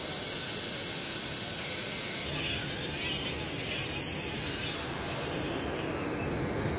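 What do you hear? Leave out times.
Loud, steady machine hiss and rumble of air-powered shop tools: a pneumatic disc sander working a wood-veneer trim panel.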